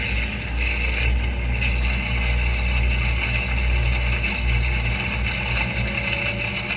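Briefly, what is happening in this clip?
Whirlpool WTW4900BW top-load impeller washer in its high-speed spin and drain cycle, heard from inside the drum: a steady, loud mechanical rumble and whir of the spinning basket.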